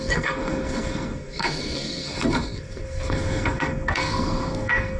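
Irregular light clicks and scrapes of a thin metal tool working inside the hollow arm of a Power-Pole anchor, prying out its spacers, over a faint steady hum.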